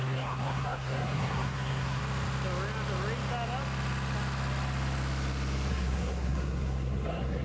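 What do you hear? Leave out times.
Mitsubishi Lancer Evolution VIII's turbocharged 4G63 inline-four idling steadily on its newly installed fuel system, while its fuel pressure regulator is set at idle.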